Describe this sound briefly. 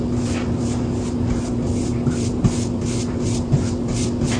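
A wide paintbrush brushing paint onto a wooden tabletop.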